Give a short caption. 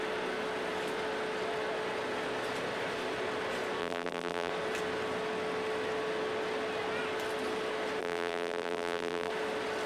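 A steady machine drone holding one constant hum note.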